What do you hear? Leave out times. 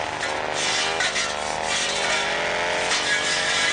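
Two-stroke brush cutter engine running, its pitch repeatedly rising and falling as it revs and bogs while cutting through tall dry grass.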